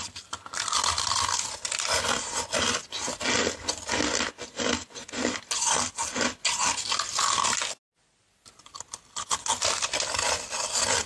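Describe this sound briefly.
Close-up crunching of frozen crushed ice being chewed, a dense, irregular run of crisp cracks and crackles, with fingers picking through the ice in a plastic tub.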